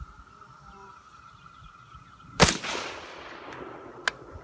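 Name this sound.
rifle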